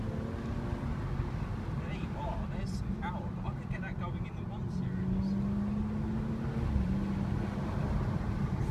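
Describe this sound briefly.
BMW M235i's turbocharged straight-six heard from inside the cabin.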